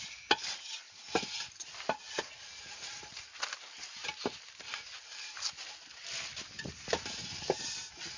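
Heavy masonry blocks being handled and set down on each other: a string of irregular knocks and scrapes, block on block, some with a short squeaky ring.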